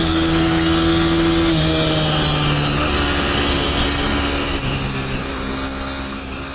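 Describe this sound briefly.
Motorcycle engine running at a steady speed with a constant drone.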